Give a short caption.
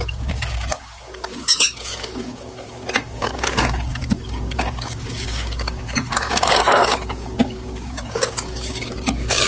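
Clutch friction discs and steel plates clinking against each other and the metal clutch hub as they are stacked on one by one, with short rustles of the plastic bag the oil-soaked discs are taken from.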